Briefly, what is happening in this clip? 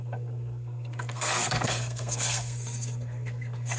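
Paper handled on a Fiskars sliding paper trimmer.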